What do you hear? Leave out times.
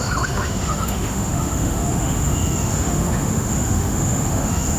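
A steady high-pitched insect drone over a low, steady rumble.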